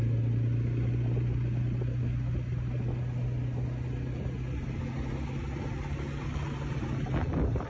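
Quad bike (ATV) engine running in a steady low drone while riding, with some uneven knocks and changes in engine pitch near the end.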